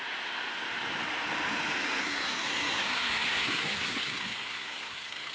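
A car, an Audi hatchback, drives past close by. Its tyre and engine noise swells to a peak midway, then fades as it brakes toward the lowered crossing gates.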